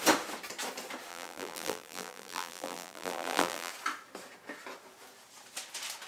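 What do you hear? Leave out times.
Cardboard shipping box and its packing being handled and opened by hand: irregular rustling, scraping and small knocks.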